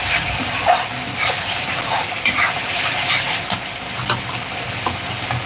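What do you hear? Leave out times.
Ground masala paste with ginger-garlic paste frying in a metal kadai.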